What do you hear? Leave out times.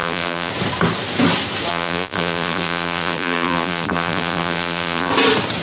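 Ground meat sizzling in a nonstick frying pan as a wooden spatula stirs it, with frequent sharp taps and scrapes of the spatula against the pan.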